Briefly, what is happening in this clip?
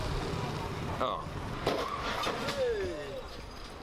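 Street traffic with a road collision.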